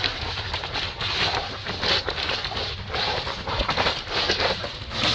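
Irregular rustling and crackling of dry leaf litter, a few soft noisy bursts a second, as macaques shift about on it.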